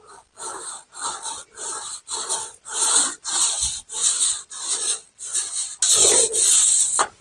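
Small paint roller being rolled up and down a wall, a faint sticky rasp on each stroke at about two strokes a second. The strokes grow longer and louder near the end.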